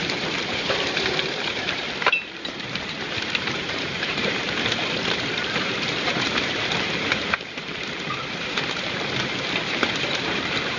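Torrential rain mixed with dime- to quarter-sized hailstones: a steady, dense hiss of downpour with many sharp ticks of hail striking surfaces.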